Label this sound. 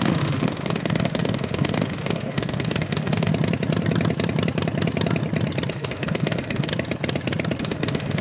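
motorcycle engine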